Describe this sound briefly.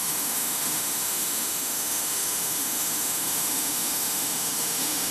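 Homemade bandsaw sawmill cutting along a hemlock log, its 22-horsepower V-twin engine running steadily under load.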